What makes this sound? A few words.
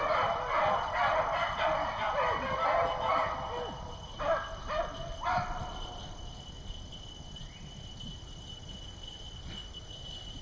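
beagle pack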